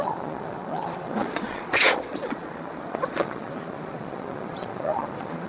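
Goats grazing close by: faint tearing and munching of grass, with one short, sharp burst of noise about one and a half seconds in and a smaller one a second and a half later.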